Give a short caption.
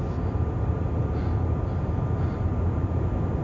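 A steady low rumbling drone with a faint thin high tone held over it, and a few faint soft clicks.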